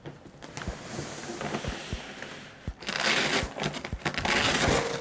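Rustling and crinkling of a plastic insulated grocery delivery bag as hands handle it and pull open its flap, louder from about three seconds in.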